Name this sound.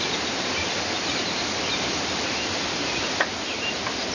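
bamboo knocking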